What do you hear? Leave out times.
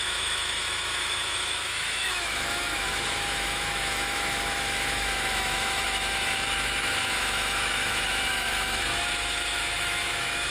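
Engine of a 1974 Cushman Trackster tracked marsh vehicle running while it is driven, its pitch stepping up and down several times as the throttle changes.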